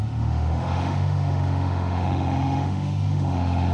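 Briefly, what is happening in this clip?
Engine of a tube-frame off-road rock-crawler buggy revving up and down as it climbs over rocks.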